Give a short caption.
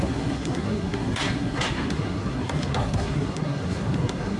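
Forging shop machinery running with a steady low drone, punctuated by irregular sharp metal clanks and knocks as hot workpieces are handled and pressed in the forging dies.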